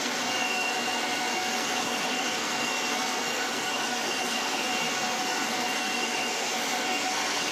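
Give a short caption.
Handkerchief pocket tissue production line running: a loud, steady machine noise with a constant high whine made of several steady tones.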